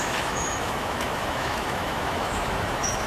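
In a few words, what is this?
songbird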